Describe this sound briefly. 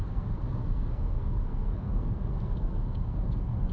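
In-cabin sound of an Opel Insignia's 2.0 CDTI four-cylinder diesel at motorway speed.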